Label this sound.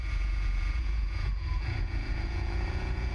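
motorcycle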